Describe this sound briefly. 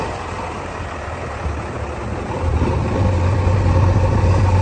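JCB 3DX backhoe loader's diesel engine running steadily as the machine drives with its front bucket raised.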